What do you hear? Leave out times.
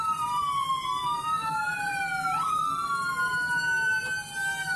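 Siren wailing.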